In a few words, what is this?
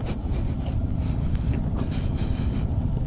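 motorcycle engine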